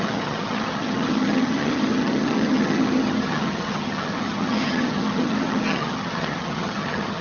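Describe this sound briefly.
Steady rolling noise of a bicycle riding on pavement, with wind on the microphone and a low wavering hum.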